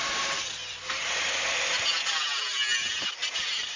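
Angle grinder cutting galvanised steel cable tray, the disc grinding through the thin perforated sheet with a steady high-pitched hiss. A few short knocks come near the end.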